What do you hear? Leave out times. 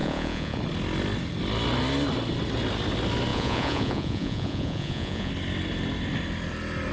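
Kawasaki KLX300R single-cylinder four-stroke dirt bike engine under way, revving up and down through the gears with its pitch rising and falling repeatedly.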